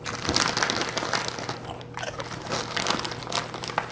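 Small crinkly snack bag being handled and rummaged through, giving quiet, irregular crinkling and crunching rustles.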